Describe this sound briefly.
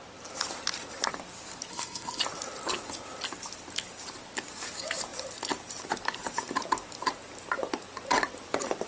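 Dogs gnawing on a chew bone: irregular clicks and crunches of teeth on the bone.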